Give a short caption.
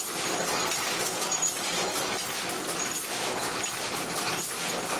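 Posamenter silk-ribbon loom with a Jacquard card cylinder, running at work: a fast, steady mechanical clatter of many small knocks and clinks.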